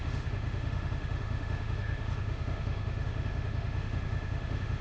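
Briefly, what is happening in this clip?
Suzuki 1000cc motorcycle engine idling steadily at a standstill, heard from the rider's seat, with a few light clicks.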